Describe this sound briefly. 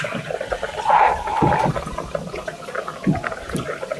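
Small clicks and knocks of a spoon and pot while fish soup is tasted.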